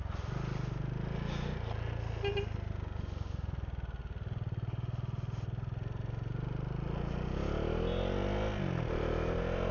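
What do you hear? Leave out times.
Motorcycle engine running as the bike pulls away and rides on, heard from the rider's position.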